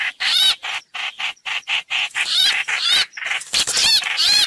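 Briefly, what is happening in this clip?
Red-whiskered bulbuls giving agitated fighting calls.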